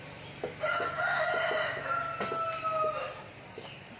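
A rooster crowing once, a long call of about two seconds held fairly level and dipping slightly at the end.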